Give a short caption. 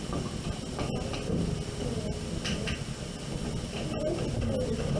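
Low room noise with faint, indistinct voices murmuring in the background.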